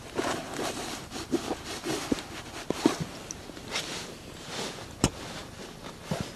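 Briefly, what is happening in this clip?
Handling noise: irregular rustling, scraping and clicking.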